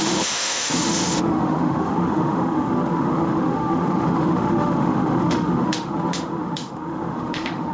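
Steady roar of a gas forge, with a run of sharp metal-on-metal clinks and taps at the anvil starting about five seconds in, as the hot blade is handled with tongs and hammer.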